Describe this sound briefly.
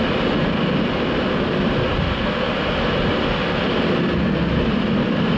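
Diesel engine of a Komatsu PW98MR-6 wheeled excavator running steadily while its hydraulics work the boom, which rises and reaches out with the bucket.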